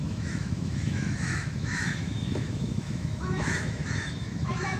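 Crows cawing: short, harsh calls in two quick runs with a pause between them, over a steady low rumble.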